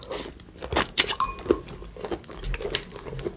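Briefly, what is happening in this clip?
A person chewing a mouthful of food close to a microphone, with irregular crunching and mouth clicks throughout and a few louder crunches.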